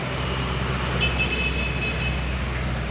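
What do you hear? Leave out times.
Steady low hum of an engine running nearby, with road-traffic noise around it.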